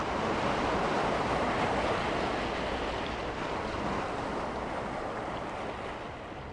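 Ocean surf, a steady rush of breaking waves that slowly fades out over the last few seconds.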